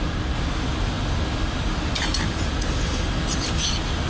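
Steady room hum with a few faint clicks and taps from about halfway on, as a nameplate with loosely started screws is handled against aluminium extrusion.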